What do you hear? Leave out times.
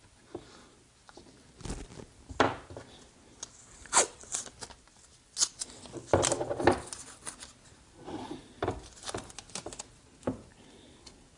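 Painter's tape and duct tape being pulled off the roll and torn by hand: short rips and crinkles, some in quick runs, with quiet pauses between.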